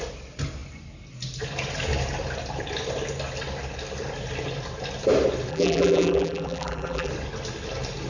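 Steady rush of running water, with a brief lull about half a second in, and two sharp knocks about five and five and a half seconds in.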